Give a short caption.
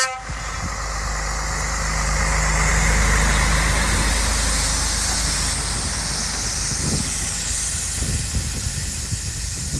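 Scania R113 tractor unit's straight-six diesel and its tyres on the wet road as the truck and low-loader trailer drive past.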